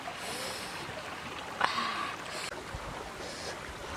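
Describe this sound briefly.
Shallow stream running steadily over rocks, with a few short sharp clicks on top.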